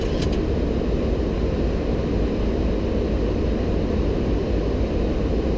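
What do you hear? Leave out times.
Steady cockpit noise of airflow and engines inside a Boeing 737-800 in flight on approach.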